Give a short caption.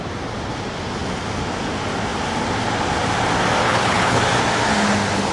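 Road traffic.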